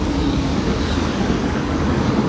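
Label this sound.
train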